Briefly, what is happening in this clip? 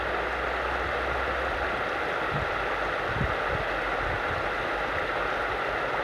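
Steady rushing of a stream.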